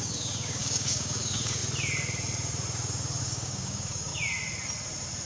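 A motor vehicle's engine drone that swells to a peak around the middle and then eases off, as of a vehicle passing. A bird gives a short curved chirp twice, about two and a half seconds apart.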